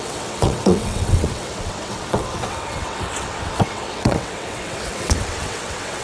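Handling noise from a handheld camera being gripped and swung around: a scattering of short knocks and taps, several in the first second and a half, the sharpest about four seconds in.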